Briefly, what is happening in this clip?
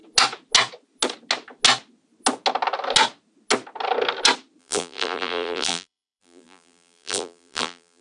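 Small magnetic balls clicking sharply as they snap together, at an irregular pace.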